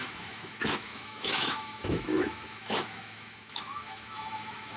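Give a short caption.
Brown packing paper and cardboard being handled inside a large cardboard box.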